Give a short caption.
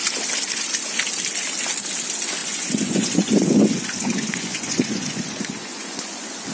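A steady hiss of water with many small drip-like ticks.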